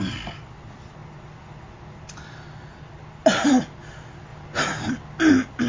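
A man clearing his throat and coughing: one short burst near the start, then a run of four in the last three seconds, the first of these the loudest.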